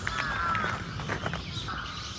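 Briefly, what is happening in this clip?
Birds calling in the trees.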